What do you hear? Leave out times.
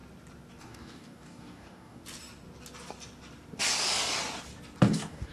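Heavy breathing from a man straining through a set of overhead dumbbell triceps extensions.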